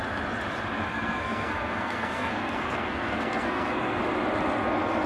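Boeing VC-25A (Air Force One 747) taxiing, its four General Electric CF6 turbofans running at low thrust. It is a steady rushing sound with a faint whine, growing a little louder about two-thirds of the way through.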